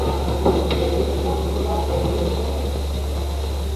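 Steady low hum of an old film soundtrack, with faint indistinct sounds over it and a brief tick about a second in.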